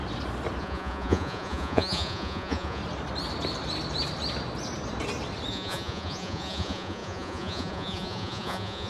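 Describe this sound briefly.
Outdoor city ambience: a steady low hum with small birds chirping in short repeated phrases.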